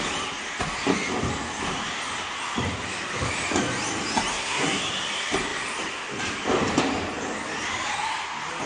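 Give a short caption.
Electric 1/10-scale RC off-road buggies, brushless motors whining up and down in pitch with the throttle, and many short knocks from the cars landing and bouncing on the track.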